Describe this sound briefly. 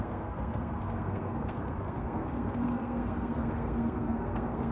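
Typing on a laptop keyboard: quick, irregular key clicks over a steady low background noise.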